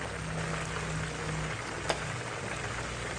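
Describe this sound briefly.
Two whole fish deep-frying in hot oil in a wok: a steady, crackling sizzle. A few sharp clicks of metal tongs turning the fish come now and then.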